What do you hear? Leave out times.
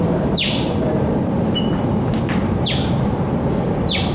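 Osprey calling.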